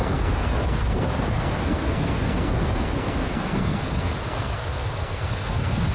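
Wind buffeting the microphone with a gusty rumble, over the steady rush of shallow river water running fast over stones in a low-water rapid.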